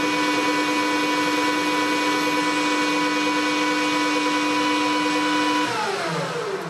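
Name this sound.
lathe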